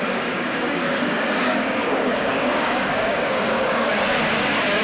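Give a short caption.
Two midget race cars' four-cylinder methanol engines running at high revs on a dirt oval. The engine note rises and falls as the cars lift for the corners and power down the straights.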